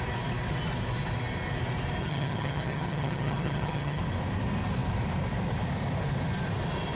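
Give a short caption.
Empty coal gondolas of a unit freight train rolling past: a steady, unbroken rumble of steel wheels on the rails. A few faint, steady high tones ride over it.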